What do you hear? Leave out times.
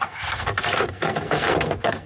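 A rigid plastic dash cap being handled and pressed down over a cracked truck dashboard: irregular scraping, rubbing and knocking of plastic against the old dash, in short strokes with brief pauses.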